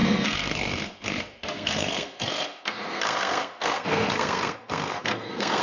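Cordless impact driver run in about ten short bursts with brief pauses between them, tightening the bolts on a new aftermarket exhaust system.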